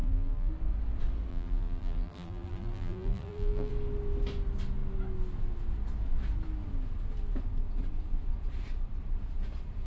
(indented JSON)
{
  "title": "berlin, in the bus, approaching hbf exit",
  "date": "2009-05-25 10:24:00",
  "description": "soundmap d: social ambiences/ listen to the people - in & outdoor nearfield recordings",
  "latitude": "52.53",
  "longitude": "13.37",
  "altitude": "29",
  "timezone": "Europe/Berlin"
}